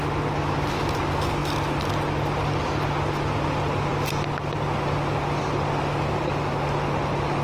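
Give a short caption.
A steady low hum over constant outdoor background noise.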